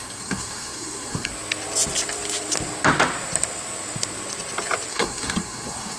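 Scattered knocks and clicks from handling a fiberglass boat's fittings, with one loud knock about two and a half seconds in. A deck hatch lid clicks open about four and a half seconds in.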